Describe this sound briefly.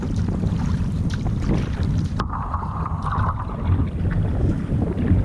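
Surfski paddle strokes, the blade catching and splashing in the water on alternate sides in a repeated rhythm, with water rushing along the hull. Wind buffets the microphone throughout.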